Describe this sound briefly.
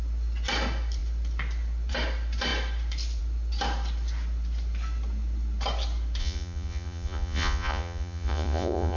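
Kitchen knife cutting a whole unpeeled potato on a thin plastic cutting board.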